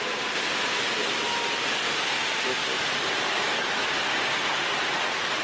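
Fire hose streams spraying water onto the burning, collapsed wooden wreckage of a building, a steady rushing hiss.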